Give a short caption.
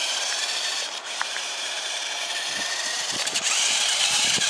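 Small electric RC rock-crawler truck driving over snow and ice, its motor and gearbox whining steadily, the pitch shifting a little with the throttle.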